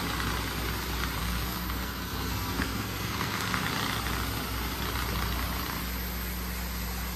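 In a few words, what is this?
floor cleaning machine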